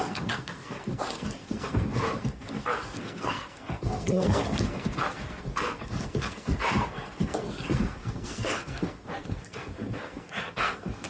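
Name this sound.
dog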